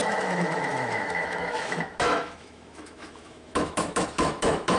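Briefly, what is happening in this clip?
A handheld rotary tool runs and grinds into metal, its pitch sinking as it bears down.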